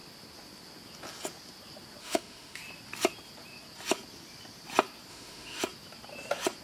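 Cleaver chopping on a wooden chopping board, one sharp knock about every second at an even pace, over a steady high drone of crickets or cicadas.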